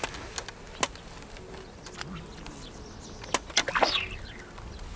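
A few sharp clicks and knocks: one about a second in, then three in quick succession near the middle, the last trailing into a short rustle.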